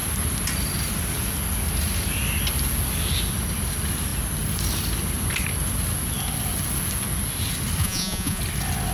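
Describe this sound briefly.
Bicycle ride on a paved path: a steady low rumble of wind on the microphone and tyres rolling, with a few faint clicks and brief faint chirps.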